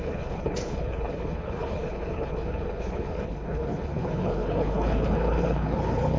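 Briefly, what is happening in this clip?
Inside a Solaris Urbino 18 articulated city bus.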